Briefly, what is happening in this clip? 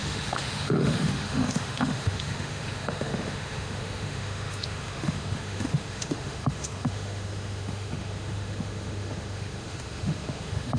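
A VW Taigo's 1.0 TSI three-cylinder petrol engine idling steadily.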